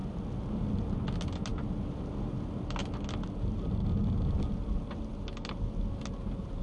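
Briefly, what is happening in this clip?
Steady low road noise from a car driving on a wet road in rain, heard from inside.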